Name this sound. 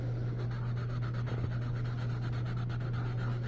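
pencil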